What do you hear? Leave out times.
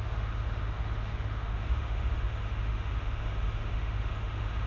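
Diesel train engine idling steadily at the station: a low, even rumble.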